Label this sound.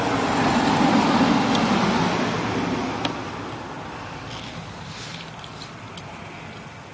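car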